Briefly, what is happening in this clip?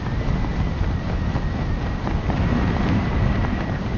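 Airflow buffeting a helmet camera's microphone during descent under an open parachute canopy: a steady, fluttering low rush of wind, with a faint steady high tone over it.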